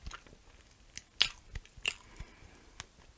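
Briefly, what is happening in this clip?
Close-miked eating: chewing and biting into sour glazed donut with whipped cream and blueberries, with irregular sharp mouth clicks throughout.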